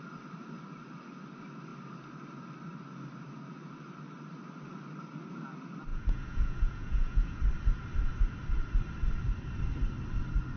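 Wind buffeting an action camera's microphone: irregular low rumbling gusts that begin suddenly about halfway through, after a quieter stretch with a faint steady hum.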